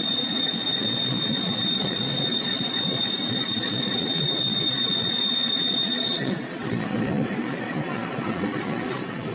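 Metal lathe boring a steel part: a steady high-pitched squeal from the boring bar cutting inside the bore over the rough running noise of the lathe. The squeal cuts off suddenly about six seconds in, as the tool comes out of the bore, and the lathe keeps running.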